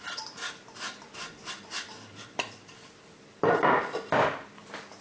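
Chopped onions scraped off a wooden cutting board into a stainless steel mixing bowl of ribs: a run of light scraping taps, about three or four a second, then two louder knocks less than a second apart near the end.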